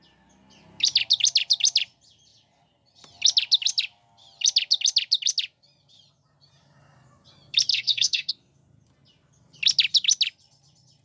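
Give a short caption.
Bar-winged prinia (ciblek) calling.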